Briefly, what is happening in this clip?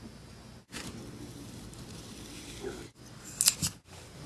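Hand bookbinding work.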